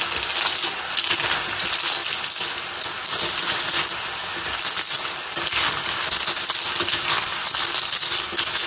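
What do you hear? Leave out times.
Snails in their shells stir-frying in an aluminium kadhai: oil sizzling while a steel spoon stirs, the shells clattering and scraping against the pan.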